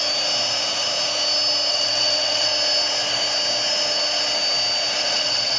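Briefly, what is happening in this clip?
CNC router spindle whining steadily as its bit cuts a car outline into a fibreboard panel, over the noise of cutting.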